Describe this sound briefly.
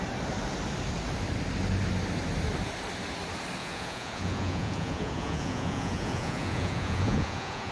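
City street traffic on a wet road: a steady wash of tyre and engine noise.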